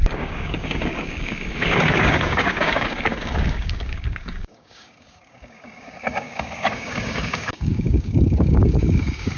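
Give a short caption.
Mountain bike riding down rock slabs: tyres rolling and scrabbling over the rock.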